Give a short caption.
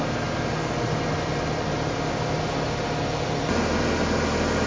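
Diesel engine and hydraulics of a large crane running steadily under load as counterweight ballast blocks are hoisted, a constant hum with several held tones. The pitch and loudness shift abruptly a few times.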